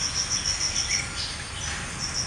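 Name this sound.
insect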